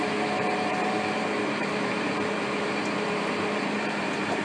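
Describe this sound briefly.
John Deere 6155R's six-cylinder diesel idling steadily just after a cold start, warming up, heard inside the tractor cab.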